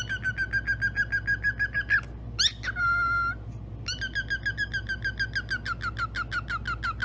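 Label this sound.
cockatiel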